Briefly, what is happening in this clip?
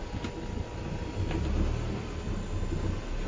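A 1970 Freeman 23 motor cruiser's inboard engine running just after starting.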